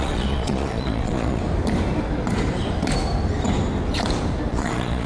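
Honor guards' boots striking a hard floor in slow, even marching cadence: sharp heel strikes a little under two a second.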